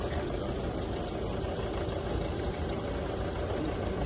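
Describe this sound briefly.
Steady low rumble of outdoor street noise, with no distinct events standing out.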